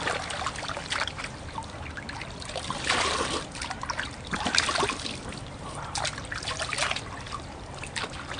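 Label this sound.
water splashing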